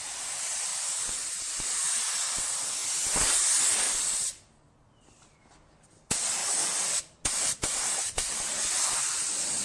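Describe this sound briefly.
Gravity-feed paint spray gun hissing steadily as it sprays the first coat of clear coat onto a car body panel.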